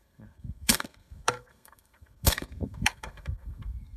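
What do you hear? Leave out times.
Handgun shots fired at steel targets.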